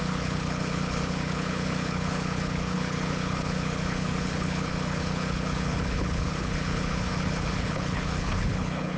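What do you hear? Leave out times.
An engine running steadily at one constant speed, an even, unchanging hum.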